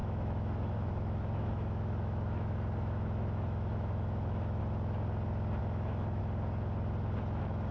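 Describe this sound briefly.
Harley-Davidson Milwaukee-Eight V-twin engine running steadily at highway cruising speed, heard from on board the motorcycle.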